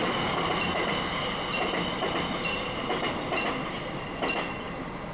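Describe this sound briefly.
Passenger train coach wheels clacking over the level crossing and rail joints as the train goes by.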